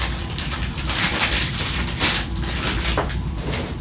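Soft, irregular rustling and scuffing as items are handled and pulled from the pocket of a padded leather saxophone case.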